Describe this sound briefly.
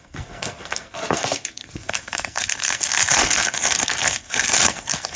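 Foil-plastic wrapper of a Panini Mosaic football card cello pack crinkling and tearing as it is pulled open by hand, in several bursts with a few sharp clicks in between.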